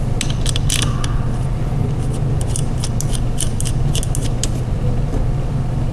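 Light metallic clicks and ticks, scattered and irregular, as small cap head Allen screws are handled and turned by hand into the aluminium housing of a rivet nut setter.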